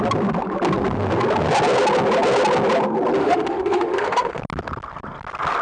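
Loud, muffled rush of water and bubbles heard underwater, with scattered sharp clicks.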